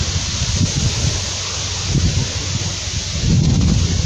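Wind buffeting the microphone in irregular low gusts, the strongest near the end, over a steady outdoor hiss of rustling leaves.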